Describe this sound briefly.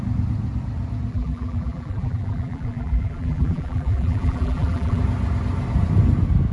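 A 2017 Ford F-150's 5.0-litre V8 idling steadily.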